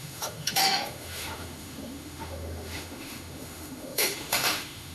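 Steel spoon scraping and clinking against a kadai and a steel plate while scooping chicken filling onto a roti: a few clinks about a second in, then two sharper clinks near the end.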